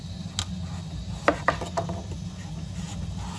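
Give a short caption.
A kitchen knife cuts slices off a wedge of pumpkin on a wooden cutting board, with irregular sharp knocks as the blade meets the board, about a dozen in all, over a steady low hum.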